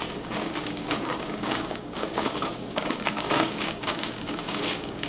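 Clear plastic wrapping crinkling and rustling in irregular bursts as it is pulled and slid off a rolled diamond painting canvas.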